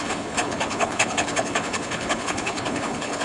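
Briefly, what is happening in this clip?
Marker nib scratching over cardstock in short, quick strokes while touching up colouring.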